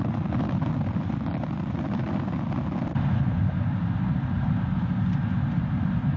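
A car on the move: a steady low rumble of engine and road noise, a little louder from about three seconds in.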